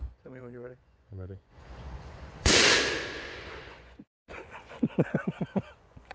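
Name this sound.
rifle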